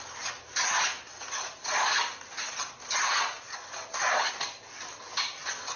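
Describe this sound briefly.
Edge of a wooden lute rib blank pushed repeatedly over the blade of a sharp, generously set wooden jointer plane mounted upside down in a vise.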